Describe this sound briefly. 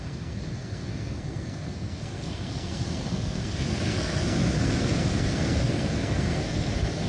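Surf breaking and washing up a sandy beach.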